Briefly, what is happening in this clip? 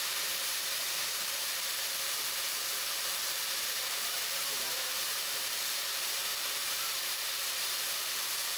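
LB&SCR Terrier 0-6-0 tank locomotive No. 672 Fenchurch blowing off steam: a loud, steady hiss with no exhaust beats.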